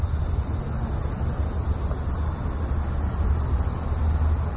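Steady high-pitched chorus of insects, crickets or similar, chirring without a break, over a low rumble.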